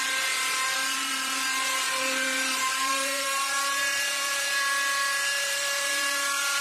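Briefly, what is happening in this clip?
Handheld electric router cutting a Corian solid-surface countertop, its motor running with a steady whine.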